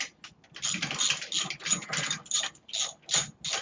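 Hand ratchet clicking in quick back-and-forth strokes, about three a second from about a second in, as 3/8 bolts are run into a motorcycle's front engine mount.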